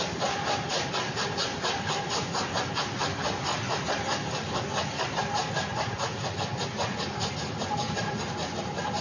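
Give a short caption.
Steam locomotive working hard with a train, its exhaust beats coming evenly and getting quicker and less distinct as it pulls away.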